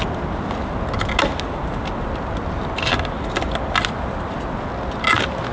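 Sharp wooden knocks from the poles of a bushcraft shelter being pulled apart: two loud ones about four seconds apart, with a couple of fainter ones between.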